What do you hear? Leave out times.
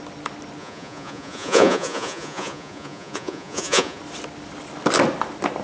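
Small cardboard box being handled and opened by hand: a few scattered rustles and light knocks.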